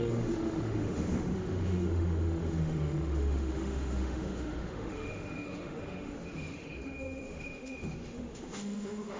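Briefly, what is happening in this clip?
81-717.5M metro car heard from inside while running through the tunnel: loud, steady rumble of wheels and running gear.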